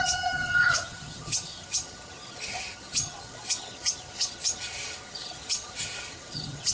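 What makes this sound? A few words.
starling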